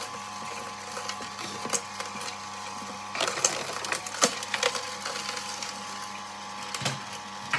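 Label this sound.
juicer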